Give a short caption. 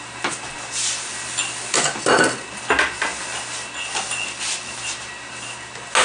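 Kitchen clatter: a metal spoon or ladle clinking and knocking against a stainless steel pot and jars in scattered strikes.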